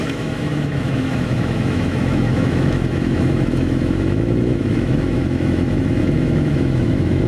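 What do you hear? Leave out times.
Sport bike engine heard from on board: it slows through downshifts, runs low for a while.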